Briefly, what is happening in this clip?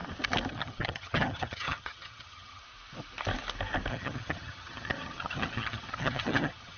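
Camera handling noise as it is taken down and set in grass.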